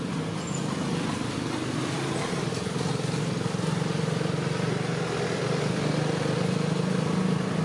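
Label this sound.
engine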